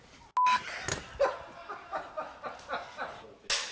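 People laughing and snickering, with a brief steady beep about half a second in and a short loud burst of noise near the end.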